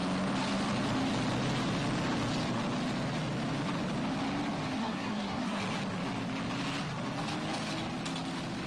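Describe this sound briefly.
Car engine running at low speed, its note rising and falling with the throttle, growing gradually fainter as the car moves away.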